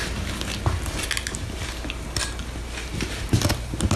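A Shichon (Bichon–Shih Tzu mix) dog chewing on a bone-shaped chew treat: scattered crunching clicks and bites, faint at first and louder in a quick cluster near the end.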